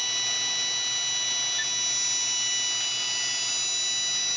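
Haas VF2 vertical machining center running: a steady high-pitched whine made of several tones over a low hum.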